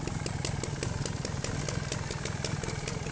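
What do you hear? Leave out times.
Beta trials motorcycle engine running and being blipped, its revs rising and falling repeatedly as the bike works through the section.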